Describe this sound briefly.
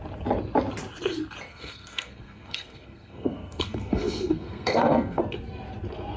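Eating by hand: a man chewing steamed buff momos, with scattered clicks and clinks of fingers and dumplings against a metal plate and small glass dip bowls.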